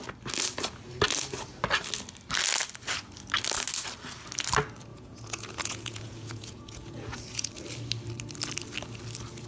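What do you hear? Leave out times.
Crunchy slime being squeezed by hand and pressed with a metal utensil, giving irregular crisp crackling and popping in quick clusters, with quieter stretches between.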